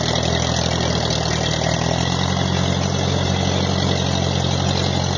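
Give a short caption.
1952 Ford 8N tractor's four-cylinder flathead engine running steadily while pulling a shrub out by its root ball on a strap.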